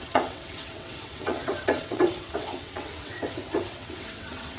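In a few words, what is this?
stir-frying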